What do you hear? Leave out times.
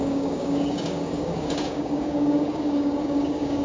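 Interior ride noise of a 2014 NovaBus LFS hybrid-electric city bus with a Cummins ISL9 diesel and Allison EP40 hybrid drive, under way.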